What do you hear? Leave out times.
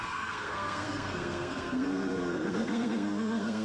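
Dirt bike engine revving up and down hard as the bike is ridden along a trail, its pitch climbing and dropping over and over with the throttle and gear changes.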